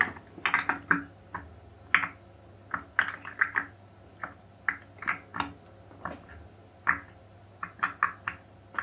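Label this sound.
pop-pop boat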